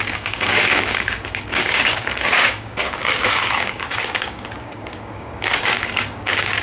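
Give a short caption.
Clear plastic bags packed with small white LEGO bricks being handled, the plastic crinkling and the bricks rattling inside, after a few light knocks of cardboard box trays being set down.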